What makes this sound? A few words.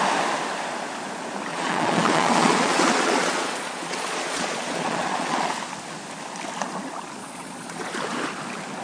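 ocean waves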